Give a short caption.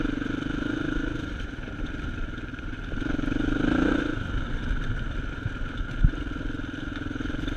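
Dirt bike engine running as it is ridden along a rough forest trail, the revs rising and easing with the throttle.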